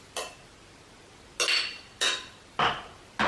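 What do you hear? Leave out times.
Glass beer glasses clinking together in a toast: a string of sharp clinks, the first with a short ring.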